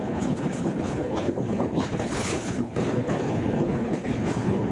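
Swarna Shatabdi Express train running on the track: a steady rumble of wheels with irregular sharp clicks as the wheels cross rail joints.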